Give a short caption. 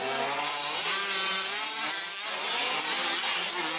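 Several 1/5-scale petrol RC trucks racing, their small two-stroke engines revving hard and easing off through a dirt-track corner. Overlapping engine notes rise and fall.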